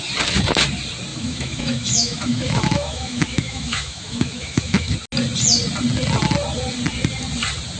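Steel roller chain of a chain-type oil filter wrench clinking against a spin-on oil filter and the wrench handle as it is wrapped around the filter and tightened: scattered light clicks and rattles, with a sharper click about half a second in.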